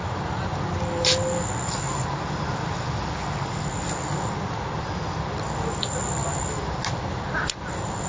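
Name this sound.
insect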